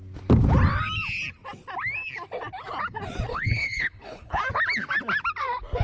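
A heavy low thump or rush about half a second in, then children shrieking high and breaking into quick bursts of laughter.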